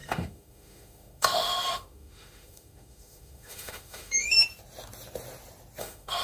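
PAX S80 card terminal: a short beep as the chip card is inserted, a brief burst from its thermal receipt printer about one and a half seconds in, and a quick rising run of beeps near the middle. In the last second and a half the thermal printer runs steadily, printing the receipt.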